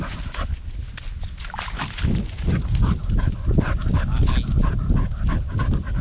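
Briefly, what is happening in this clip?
Cocker spaniel panting fast and hard right at a back-mounted GoPro while running, over a heavy low rumble.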